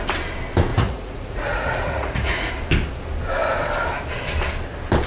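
A woman breathing hard from exertion during lunges, with two long breathy exhales, and a few short soft thumps of sneakers landing on a foam exercise mat.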